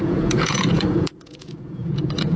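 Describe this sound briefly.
Bolt-action .243 Winchester rifle being handled and loaded: a series of sharp metallic clicks and clinks as the bolt is worked.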